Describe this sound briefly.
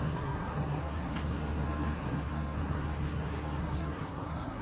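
Steady low hum with a hiss over it, from the stove while rasam heats in a steel pot.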